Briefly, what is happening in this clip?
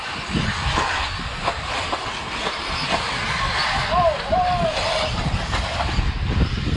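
Uneven low rumble of wind buffeting an exposed microphone outdoors.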